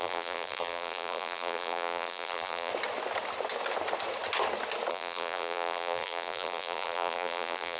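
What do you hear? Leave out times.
Wood fire in a fireplace crackling.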